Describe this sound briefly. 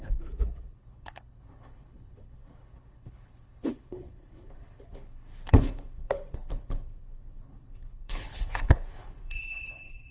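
Thick metallic silver slime being pressed and worked by hand, with scattered soft squelches and small clicks and pops.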